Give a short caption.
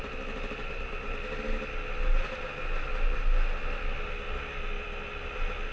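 Dirt bike engine heard on board from the rider's helmet camera, running under varying throttle along a trail.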